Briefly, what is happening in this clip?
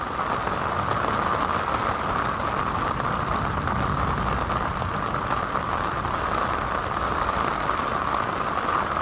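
Steady heavy rain pattering on an umbrella overhead and on wet pavement. A few low swells of traffic on the wet road pass under it.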